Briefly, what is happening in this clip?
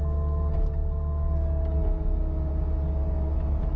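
Caterpillar 299D2 compact track loader working, its diesel engine droning steadily with a strong low rumble and a steady whine over it that dips in pitch now and then, plus scattered light clicks and knocks.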